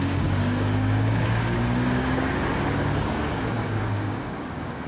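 Diesel engine of an Alexander Dennis Enviro200 single-deck bus pulling away, a steady low engine note that fades over the last couple of seconds as the bus draws off. The spotter takes the bus to be in limp mode.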